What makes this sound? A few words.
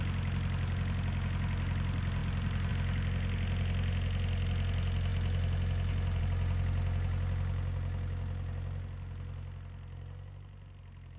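tractor engine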